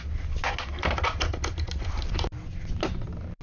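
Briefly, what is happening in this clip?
Clicks and knocks of wooden blocks being handled on a workbench and quick-release bar clamps being squeezed tight, over a low steady hum.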